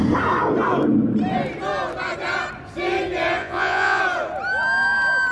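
A cheerleading squad shouting a cheer together in unison: several short chanted phrases, then one long held call near the end.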